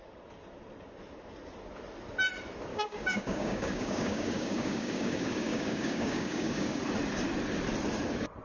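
Freight train passing close by: its locomotive gives two short horn toots, a driver's greeting, as it draws level, then the wagons run past with a loud rumble and wheel clatter. The sound cuts off abruptly about a second before the end, leaving quieter background noise.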